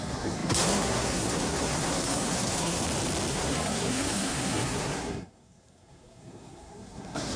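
Hot-air balloon propane burner firing in one long, loud blast that starts just under a second in and cuts off suddenly about four and a half seconds later.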